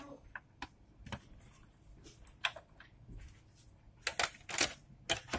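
Sharp, scattered clicks and clacks of plastic and sheet-metal parts in a Dell OptiPlex 7010 small-form-factor case as the drive caddy and cables are handled and fitted back into place, with a quick run of louder clicks about three-quarters of the way through.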